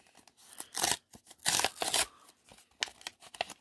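A paper blind-bag pouch being torn open by hand: two short rips about one and two seconds in, then lighter crinkling and rustling of the packaging.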